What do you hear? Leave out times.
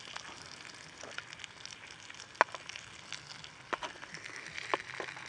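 Meat frying in a Trangia pan on an alcohol stove: a steady sizzle with scattered sharp pops.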